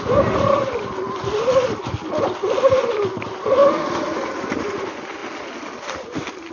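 Sur-Ron X electric dirt bike's motor whining, its pitch swinging up and down again and again as throttle and speed change, over the rustle of tyres on leaf-covered dirt and a few knocks from the bike over bumps.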